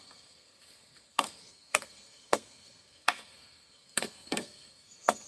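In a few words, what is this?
chopping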